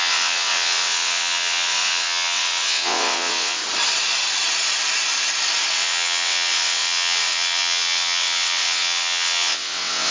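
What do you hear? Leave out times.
CNC plasma cutter's torch arc hissing steadily as it cuts 15 mm steel plate.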